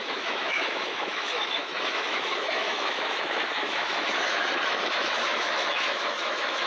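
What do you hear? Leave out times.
A fishing boat's engine running steadily, with people's voices over it.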